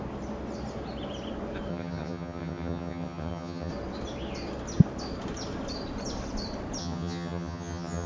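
Birds chirping, short high calls coming more often in the second half, over a steady background hiss. A single low thump about five seconds in.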